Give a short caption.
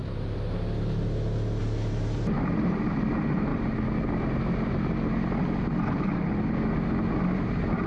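Polaris RZR side-by-side engine running on a trail.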